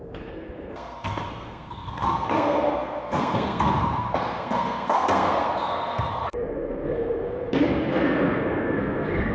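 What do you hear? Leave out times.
Racquetball rally in an enclosed court: the hollow rubber ball smacking off strings and walls in sharp, irregular hits, each echoing in the court.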